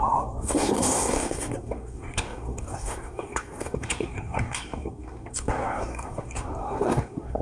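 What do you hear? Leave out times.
Close-miked chewing of a mouthful of fried rice, with sharp wet mouth clicks and smacks.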